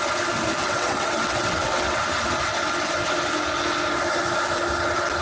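Inverter MIG welder idling with no arc struck, its cooling fan running as a steady whir with a few faint, steady whining tones.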